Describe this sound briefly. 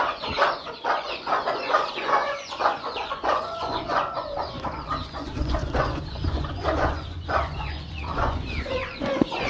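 Chickens clucking and calling, many short overlapping calls at once, with a couple of dull knocks.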